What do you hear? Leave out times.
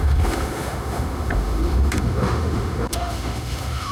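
Small die-cast toy cars being handled, pushed and set down on a tabletop: scattered light clicks and knocks of metal and plastic.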